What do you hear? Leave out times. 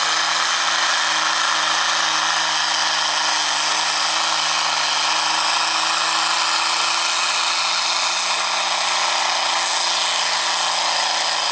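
John Deere farm tractor's diesel engine at full load pulling a weight-transfer sled.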